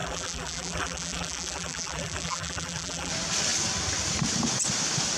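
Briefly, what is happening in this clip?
Steady outdoor hiss of wind on the microphone.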